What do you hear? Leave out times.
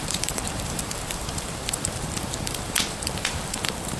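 A UCO candle lantern being handled and lit with a wooden match: scattered small sharp clicks and light rustles.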